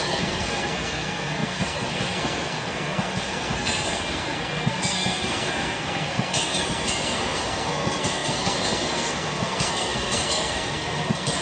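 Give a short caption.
Train of empty container flat wagons rolling through at speed: a steady rumble of steel wheels on the rails.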